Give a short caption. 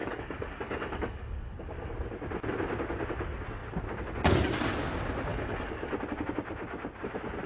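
Armored tracked vehicles running with a dense, steady rattle of engine and tracks.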